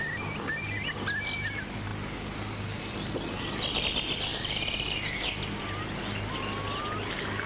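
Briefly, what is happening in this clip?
Birds calling: scattered short rising chirps.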